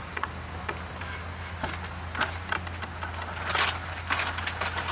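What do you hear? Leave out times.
Irregular crunches and crackles of bare feet walking through dry grass and fallen palm leaves, over a faint low steady hum.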